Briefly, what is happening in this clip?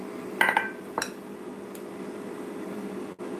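A metal spoon and glassware clinking against a glass mixing bowl while pancake batter ingredients are mixed by hand.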